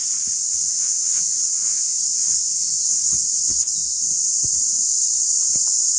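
Steady, high-pitched chorus of insects droning in the pine forest, broken for an instant about two-thirds of the way through.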